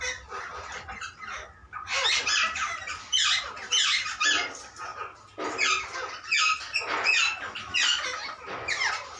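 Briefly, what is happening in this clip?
A flock of parakeets calling.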